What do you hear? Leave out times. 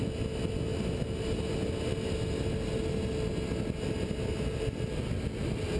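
Motorcycle engine running at a steady highway cruising speed.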